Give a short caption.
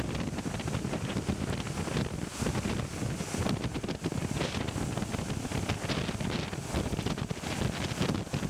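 Strong hurricane-driven wind buffeting the microphone in a loud, constant low buffeting, over the wash of heavy storm surf breaking on the beach.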